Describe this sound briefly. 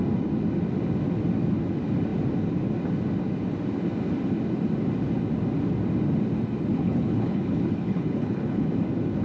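Boeing 737-800 cabin noise: a loud, steady deep rumble of engines and airflow heard from a passenger seat, unchanging throughout.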